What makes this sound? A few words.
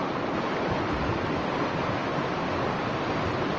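stream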